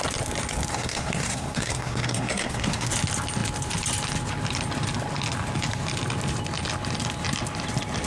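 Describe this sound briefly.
Hoofbeats of a horse trotting on sand arena footing.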